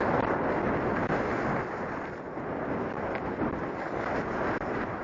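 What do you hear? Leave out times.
Skis sliding over packed snow, mixed with wind rushing over a helmet-mounted camera's microphone.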